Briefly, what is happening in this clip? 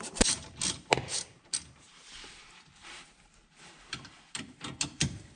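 Hand ratchet with a 10 mm socket clicking as a bolt is loosened: scattered clicks from short back-and-forth swings.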